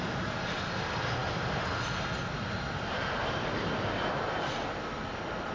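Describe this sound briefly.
Airbus A330-323 jet engines at takeoff thrust through the takeoff roll, lift-off and climb-out.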